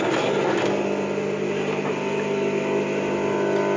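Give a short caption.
Siruba industrial sewing machine stitching trim onto fabric in several short runs, with a steady motor hum between them.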